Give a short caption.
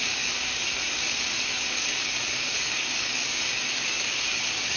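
Lego Technic gearbox driven by a Power Functions electric motor, running with a steady whir and gear chatter.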